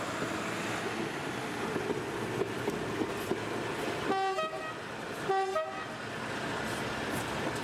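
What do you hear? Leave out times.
A train of locomotives and rolling stock passing: a diesel locomotive's engine running as it draws by, over a steady rumble of wheels on the track.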